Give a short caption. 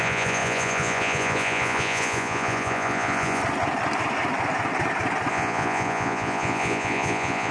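Horizontal single-cylinder diesel engine of a công nông farm vehicle running under way with a fast, even pulsing beat.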